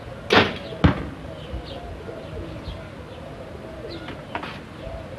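A compound bow fired with a hinge release: one sharp, loud crack of the string and limbs under half a second in, then a second, quieter hit about half a second later. Birds chirp and coo faintly in the background.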